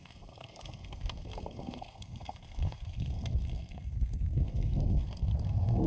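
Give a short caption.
Water gurgling and sloshing around a GoPro camera in its waterproof housing as it moves underwater, with many small knocks against the housing.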